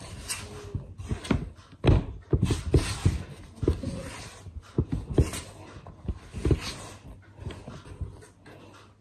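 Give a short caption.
Hands kneading soft, sticky bread dough on a flour-dusted wooden chopping board: repeated squishing, pushing and slapping strokes at an irregular pace.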